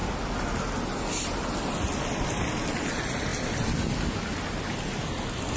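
Steady rushing street noise while walking beside a road: passing traffic mixed with wind on the microphone.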